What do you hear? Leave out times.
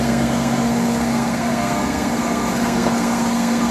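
Wise travel hoist (boat lift) with its engine running in a steady hum and its warning alarm beeping evenly and continuously.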